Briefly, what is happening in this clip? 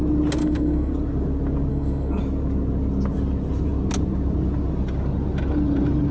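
Proton Saga FLX 1.3's engine idling in D with the CVT engaged, the handbrake on and the A/C running, giving a steady droning hum in the cabin that the owner calls really noisy and suspects comes from the engine mounting.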